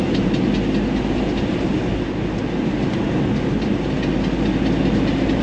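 Steady road and tyre noise with engine hum inside a moving car's cabin, a low rumble that holds level throughout.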